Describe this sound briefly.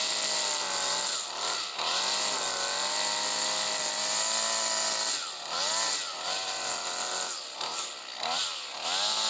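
Husqvarna 128LD string trimmer's small two-stroke engine running hard while edging grass, its pitch dropping and climbing again each time the throttle is eased off and reopened, many times over.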